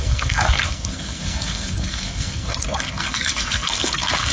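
Water splashing and trickling in short, irregular bursts, over a steady low rumble.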